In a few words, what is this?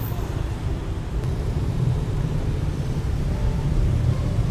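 traffic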